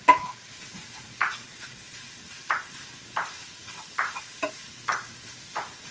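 A cooking utensil knocking against a frying pan in a string of sharp knocks, roughly one a second, as sausage is broken up in the pan; the first knock is the loudest and rings briefly.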